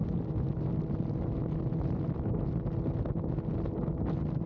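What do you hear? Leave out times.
Motorcycle engine running at a steady freeway cruise, its even drone unchanging, with wind buffeting the microphone.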